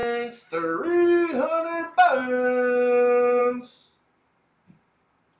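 A man's voice singing three long, drawn-out notes, the middle one higher, that stop about three and a half seconds in. Near silence follows for the rest.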